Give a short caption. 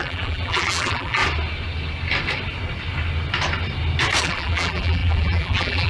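Scratchbuilt Newcomen atmospheric steam engine running through its cycle.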